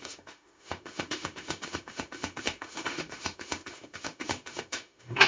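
A tarot card deck being shuffled by hand: a quick, even run of crisp card clicks that pauses briefly about half a second in, then carries on. A single short, louder sound comes near the end.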